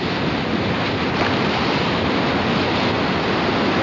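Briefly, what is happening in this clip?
Sea waves washing on the shore with wind, a steady rushing noise.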